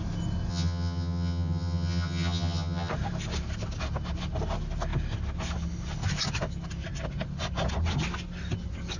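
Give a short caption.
Scattered clicks and light scrapes of hands fitting and handling crimped spade connectors and wires on a refrigerator compressor control module, over a steady low hum.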